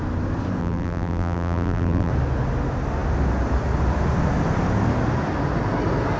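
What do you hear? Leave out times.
Street traffic: a steady low engine hum from vehicles, slowly getting a little louder.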